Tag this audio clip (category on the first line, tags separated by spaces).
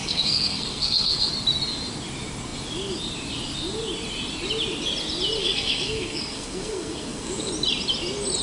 Soundscapes > Nature
modified-soundscape natural-soundscape raspberry-pi phenological-recording nature soundscape data-to-sound sound-installation